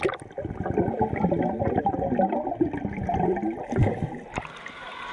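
Water churning and gurgling, dull and muffled, which stops suddenly about four and a half seconds in.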